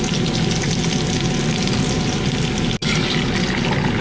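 Steady, dense crackling and hissing, with a sudden cut about three seconds in.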